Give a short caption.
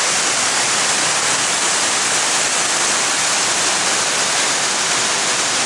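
Whitewater of a mountain river cascading over granite slabs and boulders.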